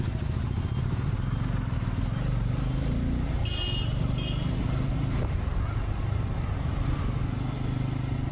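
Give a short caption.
Bajaj Pulsar N250's single-cylinder engine running steadily while riding at low city-traffic speed, with road and wind noise, heard from a camera on the bike.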